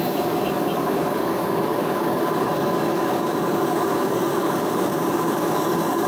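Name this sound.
hum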